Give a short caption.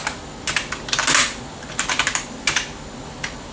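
Typing on a computer keyboard: quick runs of keystrokes broken by short pauses as a command is keyed in.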